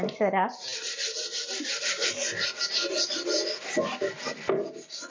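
A scrubber rubbing around the inside of an aluminium pot in quick, scratchy back-and-forth strokes as it is scoured clean. The scrubbing starts about half a second in and keeps going.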